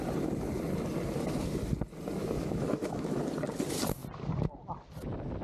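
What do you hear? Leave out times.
Wind noise on an action camera's microphone and tyres rattling over a dry, rocky dirt trail during a fast mountain-bike descent, with a few sharp knocks.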